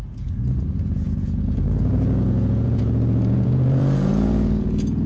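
Chevy Silverado's straight-piped exhaust with the catalytic converters removed, very loud as the truck accelerates, heard from inside the cab. The engine note climbs steadily for about four seconds, then drops suddenly near the end at an upshift.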